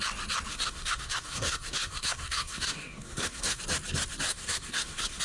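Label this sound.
wire brush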